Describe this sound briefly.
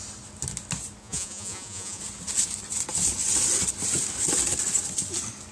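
Rustling and scraping of foam packing and cardboard as small 3D-printed model parts are pulled out of their foam insert.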